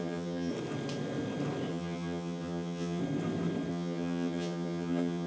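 Steady low hum and hiss of an old home camcorder's sound track, with a few faint clicks.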